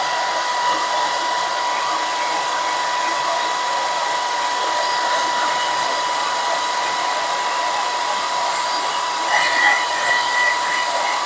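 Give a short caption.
Handheld hair dryer switched on and running steadily: an even blowing hiss with a thin, high, steady whine from its fan motor.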